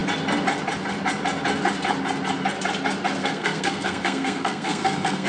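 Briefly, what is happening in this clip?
Areca nut (supari) cutting machine running steadily, its motor humming under a dense, rapid clatter as whole betel nuts are fed in and sliced.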